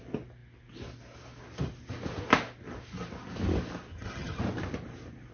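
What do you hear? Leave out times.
Vinyl seat cover being pulled, stretched and worked over a seat cushion: irregular rustling and scraping, with a few sharp clicks and knocks from the cover's edge and clips catching on the seat frame.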